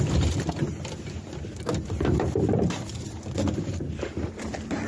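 Handling noise: irregular rubbing and knocking against a phone's microphone, with scattered sharp ticks.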